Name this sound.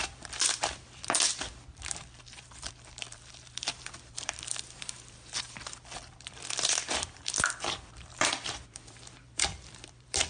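slime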